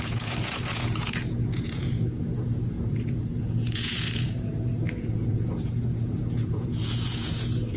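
Diamond-painting drills poured from a small plastic bag into a plastic sorting tray, a quick patter of tiny clicks, then the tray is shaken with two short rattling swishes, about three and a half and seven seconds in. A steady low hum runs underneath.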